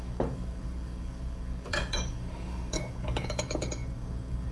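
Glassware and bottles clinking against each other: a single clink early, a loud pair of clinks about two seconds in, then a quick run of small clinks.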